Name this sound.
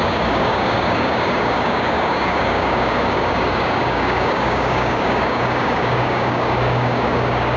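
train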